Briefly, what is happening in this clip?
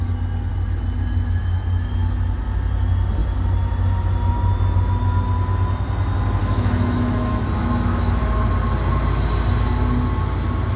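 New Jersey Transit commuter train rolling past slowly, its cars and diesel locomotive making a steady low rumble.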